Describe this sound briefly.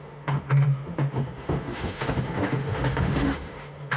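Cardboard box being handled and a white six-gallon plastic bucket lifted out of it: irregular knocks, scrapes and cardboard rustling, over a steady low hum.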